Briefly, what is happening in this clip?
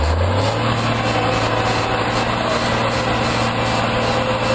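Caterpillar AP1055D tracked asphalt paver's diesel engine running as the machine moves on a lowboy trailer.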